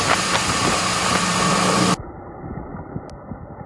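A Yamaha 250 outboard motor runs at speed with a steady hum, with wind and water rushing past the stern. About halfway through, the sound cuts to a quieter, muffled take of the boat running across open water, with water splashing along the hull.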